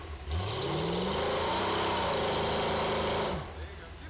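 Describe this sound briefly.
Rock buggy's engine revved hard in repeated bursts, its pitch rising and falling again and again as the buggy climbs a steep rock ledge.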